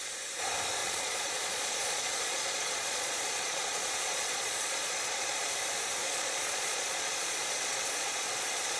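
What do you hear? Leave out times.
Homemade turbocharger gas turbine spooling up as an electric blower spins its compressor.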